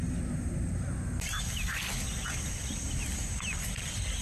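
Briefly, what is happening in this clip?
Wetland birds giving scattered short, sharp calls over a steady low rumble.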